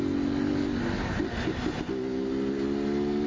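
Street motorcycle's engine running at steady, held revs under way, breaking off briefly about one and a half seconds in before settling back to a steady pitch, with wind noise from riding at speed.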